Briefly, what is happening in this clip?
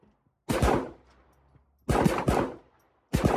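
Handgun shots at a target range.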